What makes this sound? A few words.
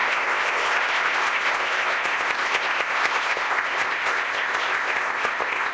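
applause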